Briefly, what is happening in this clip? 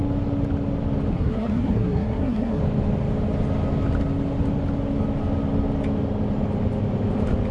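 Volvo B9TL double-decker bus heard from a passenger seat on board while driving: a steady engine drone with road noise and a faint high whine.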